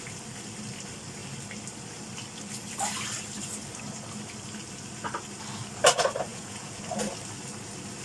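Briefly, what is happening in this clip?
Chicken and potato curry simmering in a frying pan: a steady bubbling hiss over a low hum, with a few short pops.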